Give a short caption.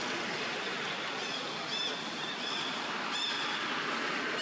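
High-pitched animal calls.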